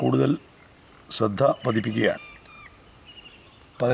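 A man speaking in two short phrases, with a pause after them. Under it runs a steady high-pitched whine, and a few short, faint chirps come in the pause.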